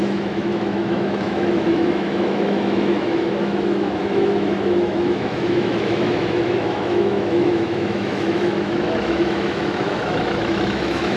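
Steady mechanical drone of an engine or motor running, two even tones held without change over a background of street noise.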